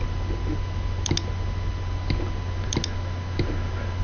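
Computer mouse button clicks: two quick press-and-release double clicks about a second and a half apart, with a few fainter clicks, over a steady low hum.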